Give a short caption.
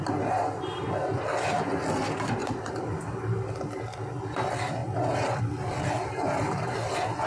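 A steel ladle stirring and scraping against the bottom and sides of an aluminium pot of hot milk as it curdles after acid is added, with a steady low hum underneath.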